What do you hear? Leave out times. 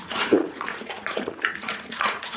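A pit bull chewing a raw bone-in chicken thigh: steady wet chewing and crunching of meat and bone, with a few sharper, louder cracks.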